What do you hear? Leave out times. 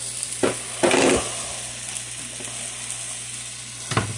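Elk burger patties sizzling quietly in a frying pan.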